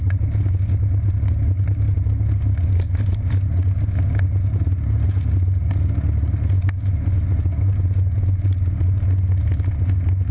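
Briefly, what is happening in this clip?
Bicycle riding along a wet path, heard as a loud, steady low rumble of tyre and frame vibration carried through a seat-post-mounted camera, with a few faint ticks.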